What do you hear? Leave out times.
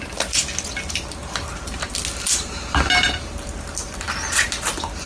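Snow crab legs being snapped apart and the meat sucked out of the shells: an irregular run of sharp cracks and clicks with short wet slurping sounds.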